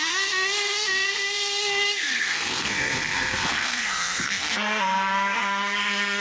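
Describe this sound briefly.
Nitro engine of a Savage X RC monster truck fitted with a K5.9 engine, running hard. Its high, buzzy engine note rises and falls over and over as the throttle is worked, with two long climbs to a high whine.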